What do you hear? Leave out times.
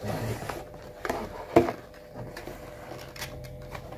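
Cardboard packaging being handled: a white inner box scraping and sliding out of a brown cardboard outer box.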